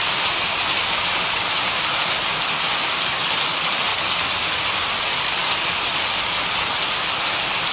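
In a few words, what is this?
rain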